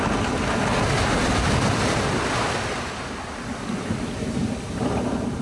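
Sea water washing, with wind buffeting the microphone in a low rumble. It swells to its loudest about one and a half seconds in, eases, then rises again near the end.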